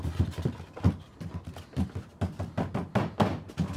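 Fingers tapping on a hand-drawn paper keyboard laid on a tabletop, as if typing: irregular soft thumps and taps, a few a second.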